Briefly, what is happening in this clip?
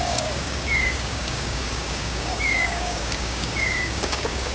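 Outdoor birdsong.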